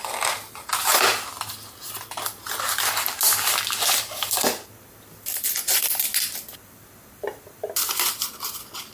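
A clear plastic bag of ground coffee crinkling in several bursts as it is handled and snipped open with scissors.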